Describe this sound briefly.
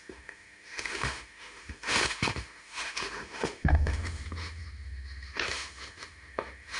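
Stiff polypropylene sheet being creased and folded by hand: irregular crackling clicks and rustles as the scored lines are pressed into folds.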